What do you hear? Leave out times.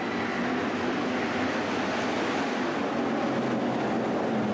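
Dirt-track hobby stock cars racing past close by, their engines running hard under throttle in a loud, steady wall of sound.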